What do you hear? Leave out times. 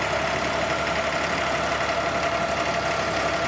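Inboard diesel engine of a wooden abra water taxi running steadily under way, a constant drone holding the same pitch throughout.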